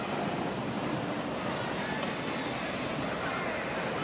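Steady, echoing din of an indoor arena: children's battery-powered ride-on toy cars driving over a dirt floor, mixed with background crowd voices.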